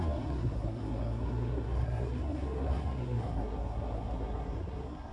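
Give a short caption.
Solaris Urbino 18 IV articulated bus's DAF diesel engine pulling away through its Voith Diwa 6 automatic gearbox.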